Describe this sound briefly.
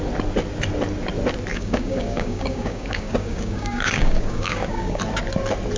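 A person chewing a mouthful of breaded, deep-fried crispy sausage: a run of faint, small crunches of the crisp coating.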